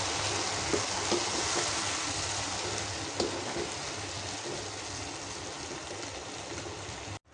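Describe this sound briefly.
Grated tomato and fried onions sizzling in hot oil in a kadhai, stirred with a perforated metal spoon that ticks against the pan a few times.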